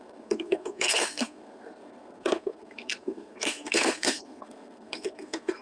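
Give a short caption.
Shotgun shells being thumbed one at a time into the tube magazine of a Mossberg 590A1 pump shotgun fitted with a universal cartridge adapter.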